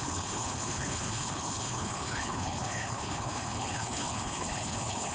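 Small screw-on canister gas stove burning with a steady hiss under a metal cup of water that is heating toward the boil. A few light clicks from about four seconds in as the cup's wire handle is moved.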